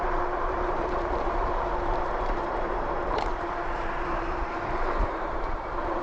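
Riding noise from an electric bike on a concrete sidewalk: steady wind rush over the chest-mounted camera's microphone and tyre noise, with a steady hum from the hub motor under it. A brief click about three and a half seconds in and a low knock a little after five seconds.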